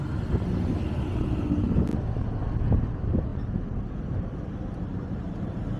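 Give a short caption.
Car engines running as cars move past at close range.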